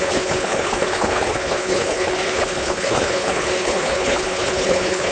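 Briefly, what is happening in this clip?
A boat's engine running steadily at an unchanging speed, while the boat moves to a new fishing spot.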